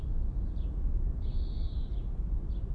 Niévroz, Rue Henri Jomain, blackbird
Niévroz, France, 30 April 2011